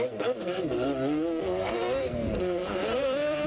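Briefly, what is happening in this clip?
Sport ATV engine revving as the quad is ridden.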